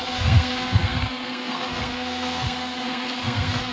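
A steady low hum with a faint hiss through the hall's sound system, broken by a few soft low thumps in the first second or so.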